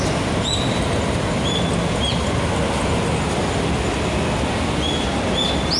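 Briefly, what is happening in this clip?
Small birds chirping: short high chirps at irregular gaps.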